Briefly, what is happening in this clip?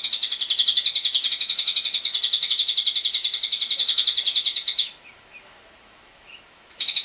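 Lovebird giving its long 'ngekek' chatter: a very rapid, unbroken trill of high notes, in four bouts with short pauses between.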